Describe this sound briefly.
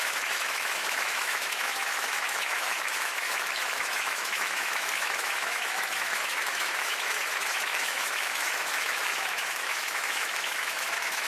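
Audience applauding.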